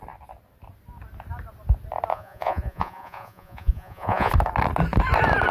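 A live phone-in caller's voice over the telephone line, faint and indistinct at low volume. It grows louder over the last second and a half, with a couple of clicks.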